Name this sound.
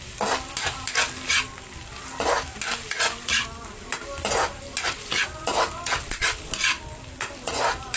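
spatula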